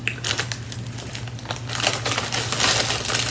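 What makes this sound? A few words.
chip bag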